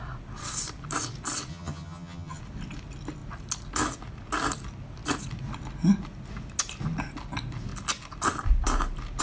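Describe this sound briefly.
A person chewing and slurping a long octopus tentacle coated in chili sauce: many short wet clicks and smacks throughout.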